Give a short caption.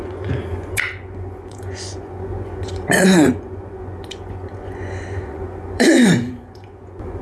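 Close-up chewing and crunching of pani puri (golgappa), with small crisp clicks over a steady low hum.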